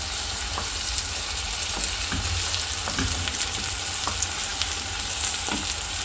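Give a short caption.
Sliced onions and green chilies sizzling as they fry in oil in a nonstick frying pan, with short scrapes and taps of a spatula now and then as they are stirred. The onions are still raw, being fried until pale brown.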